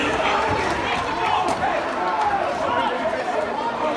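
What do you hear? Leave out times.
Gymnasium crowd talking and calling out, with a basketball bouncing on the hardwood court.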